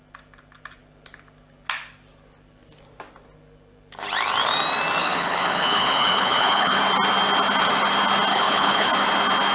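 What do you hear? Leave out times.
Bosch GSB 550 corded 550-watt impact drill running free with no load: after a click.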